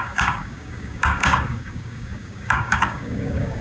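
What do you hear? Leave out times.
Akko 3098S mechanical keyboard keys clacking.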